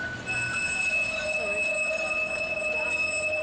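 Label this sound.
tram wheels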